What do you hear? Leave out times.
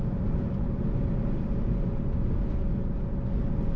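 Steady road and engine noise from a Class 2 rigid lorry driving at speed, heard from inside the cab, with a faint steady hum.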